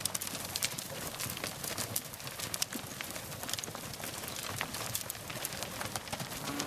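Hooves of a mob of black cattle walking and shuffling across a dirt yard, a busy, irregular patter of many small knocks and clicks.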